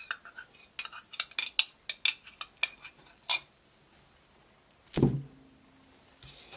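A metal teaspoon clinking against a mug in a quick run of light clinks while the drink is stirred. A little after the clinking stops, the mug is set down on the table with one loud knock that rings briefly, and a soft brushing follows near the end.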